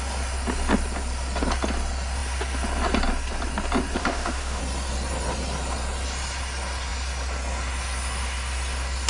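Brazing torch flame hissing steadily as it heats a brazed copper refrigerant-line joint on an air-conditioner scroll compressor to unsweat it. Scattered light metallic clicks and knocks come from pliers working the copper line, mostly in the first half, with one sharp click near the end.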